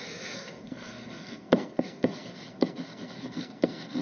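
Stylus writing a word on a tablet: faint scratching with a handful of short taps in the second half as the strokes are put down.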